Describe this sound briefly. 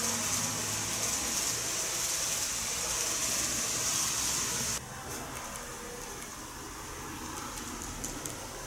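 N-gauge model trains running on the layout track, a steady rolling hiss of small wheels on the rails.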